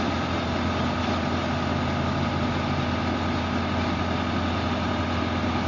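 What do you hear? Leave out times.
Forage chopper (chaff cutter) running steadily while green grass is fed into it, a constant machine hum with a thin steady whine above it.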